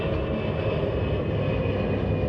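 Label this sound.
engine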